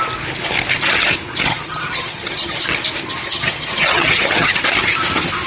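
Glass noodles and sauce being tossed and squeezed by hand in a metal bowl, with irregular wet squishing and rustling.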